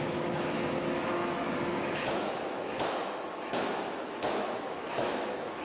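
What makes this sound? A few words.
forging hammer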